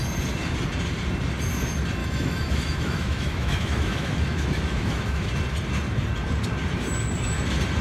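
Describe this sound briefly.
CSX freight train cars rolling steadily past: a rumble of wheels on rail with clicks over the rail joints and a thin, steady high wheel squeal.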